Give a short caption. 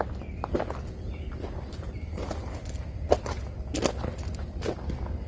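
Footsteps crunching on gravel, irregular and fairly faint, over a steady low rumble.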